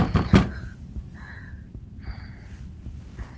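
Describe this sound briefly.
Someone pounding hard and fast on a wooden door.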